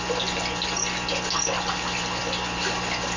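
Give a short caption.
Steady trickle and hiss of running aquarium water.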